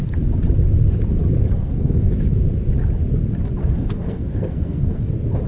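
Wind buffeting the microphone as a steady low rumble, with scattered faint clicks.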